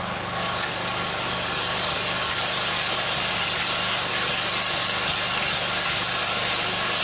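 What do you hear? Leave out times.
Small single-cylinder engine of a Craftsman riding mower converted into a go-kart, running steadily while the kart drives under its own power.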